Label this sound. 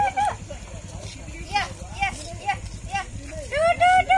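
human voice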